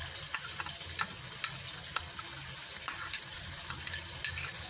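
Metal spoon clinking and scraping against a bowl while scooping thick mayonnaise out: a dozen or so irregular light clicks, some with a short ringing note.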